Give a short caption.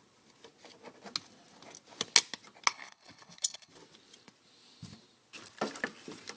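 Plastic clicks and light clatter from a GM PCM wiring-harness connector being handled and fitted together, its housing, cover and terminals knocking and snapping with scattered sharp clicks throughout.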